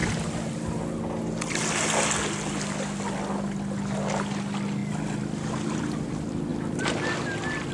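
Steady low drone of a motorboat engine running on the lake, with a brief rush of noise about one and a half seconds in.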